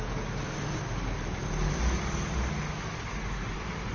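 Engine of a flatbed car carrier tow truck running steadily, with a slight swell about two seconds in.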